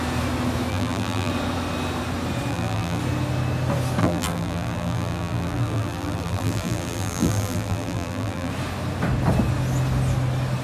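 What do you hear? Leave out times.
Liebherr R 976 hydraulic excavator's diesel engine running steadily under load as it digs.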